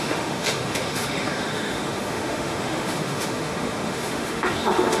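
Duct tape being pulled off the roll and wrapped around the soldered wires of an LED downlight: a few short tearing sounds over a steady low hiss, the loudest near the end.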